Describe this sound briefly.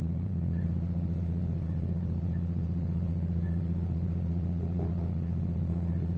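A 3000 class diesel-electric railcar's engine heard from on board, powering up as the train pulls away from a station.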